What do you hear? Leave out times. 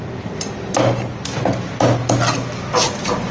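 A large knife chopping through a trevally on a wooden block. The blade strikes the board in repeated sharp chops at an irregular pace, some in quick runs.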